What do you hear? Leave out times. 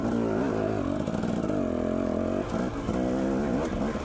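Dirt bike engine being ridden hard, revving up and easing off over and over, its pitch climbing in repeated sweeps and dropping back as the throttle closes.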